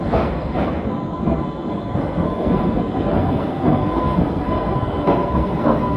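Island Line Class 484 electric train pulling slowly into the platform: a low rumble of wheels with a steady whine, and a few clunks from the wheels on the track.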